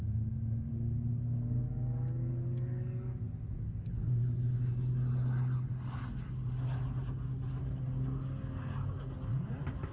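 4x4 engines running: a steady low engine drone, with revs rising in pitch in a few glides between about a half and three and a half seconds in as a vehicle accelerates, and a louder stretch around the middle.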